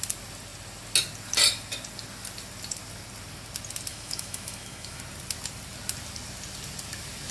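Chopped small onions sizzling in hot coconut oil in an iron kadai, a faint, scattered crackle. Two short knocks come about a second and a half and one and a half seconds in.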